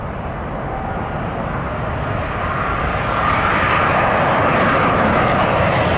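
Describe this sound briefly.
Airbus A321-231 airliner with IAE V2500 turbofans on final approach, flying low overhead.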